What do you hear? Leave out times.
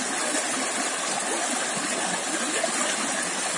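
Shallow river running over stones in a riffle.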